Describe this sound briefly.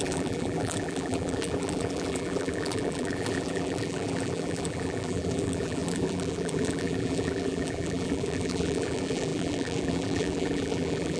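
Model railway wagon wheels rolling along the track as the goods train runs: a steady rumble with many sharp, irregular clicks over rail joints and pointwork.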